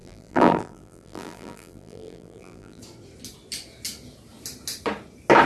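Knocks and clatter of tools, clamps and cable being handled on a wooden workbench, with two loud thuds, one about half a second in and one near the end, and lighter clicks between them.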